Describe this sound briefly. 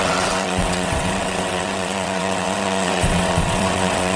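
Alpina two-stroke petrol chainsaw, just started, running steadily at a constant high engine speed with an even, unchanging pitch.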